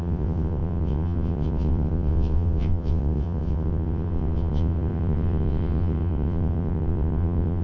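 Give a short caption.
Road and tyre noise heard inside a Tesla Model 3's cabin while it cruises at a steady 30 mph: an even low rumble with faint, scattered ticks, and no engine note from the electric drivetrain.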